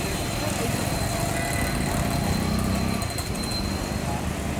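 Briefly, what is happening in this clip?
Road traffic passing.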